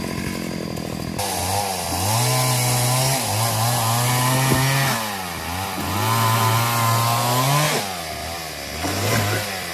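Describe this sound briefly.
Stihl MS 382 two-stroke chainsaw cutting at full throttle, its pitch wavering under load.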